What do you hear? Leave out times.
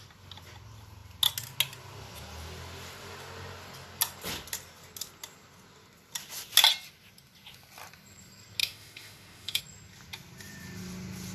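Metal parts of an automatic transmission clinking and knocking as they are handled during disassembly, many separate sharp clicks over a low rumble.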